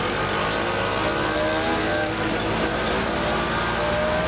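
Auto-rickshaw engine running through a hole-riddled exhaust: a steady, loud growl whose pitch rises and falls a little as it drives.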